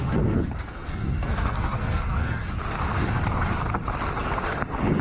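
A Specialized Demo downhill mountain bike rolling fast down a dirt trail: steady wind buffeting the helmet-camera microphone over tyre noise and bike rattle, with a few sharp knocks from bumps.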